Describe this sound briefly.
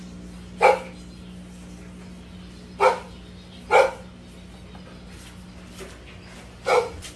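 Puppy barking.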